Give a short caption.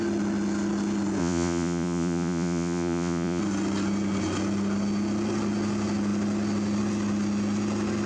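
Komatsu PC200 hydraulic excavator's diesel engine running steadily under digging load.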